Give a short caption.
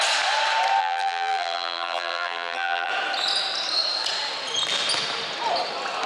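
Indoor futsal play on a hardwood court in a reverberant hall: shoes squeaking on the wooden floor again and again, the thud of the ball being kicked, and players' shouts.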